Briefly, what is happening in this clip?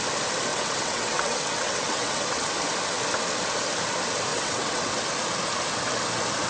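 Small waterfall spilling over rock into a shallow pool: a steady rush of falling and running water.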